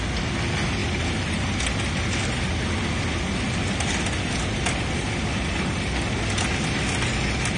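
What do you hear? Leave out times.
Long metro escalator running with a steady, unchanging low rumble from its moving steps and drive, with a faint high whine above it.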